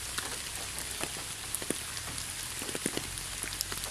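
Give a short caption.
Steady rain falling on leaves, branches and the ground, a dense patter of close drops over a low rumble.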